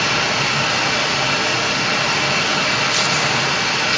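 Steady faint hiss of room tone, with one brief soft rustle about three seconds in as gloved hands turn the knife over.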